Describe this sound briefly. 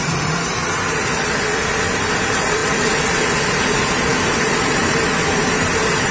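Steady sizzle of food deep-frying in a wide wok of hot oil over a gas burner.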